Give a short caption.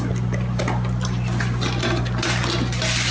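A pit bull chewing a bone in a metal bowl: irregular crunches and clacks as teeth and bone knock against the metal, over a steady low hum.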